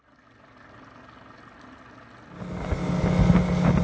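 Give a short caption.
Motorboat running steadily at speed across choppy water, a steady engine hum under rushing wind and water noise.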